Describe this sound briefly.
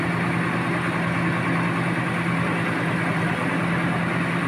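Diesel engine of a pick-and-carry crane running steadily with a constant low hum while it holds a fiberglass pool shell on lifting straps.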